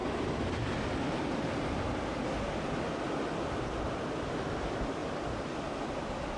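Surf washing onto a sandy beach in a steady rush, with wind on the microphone; it cuts off abruptly near the end.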